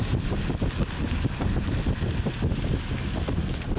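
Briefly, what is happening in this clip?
Steady rushing wind noise.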